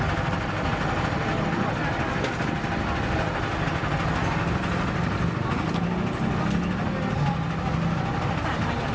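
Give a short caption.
Electric sugarcane roller juicer running with a steady hum, over continuous background chatter of a busy crowd.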